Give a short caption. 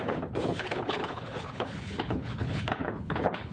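Stiff dried goatskin rawhide crackling and rustling as it is handled and unrolled, a dense run of sharp crinkly clicks.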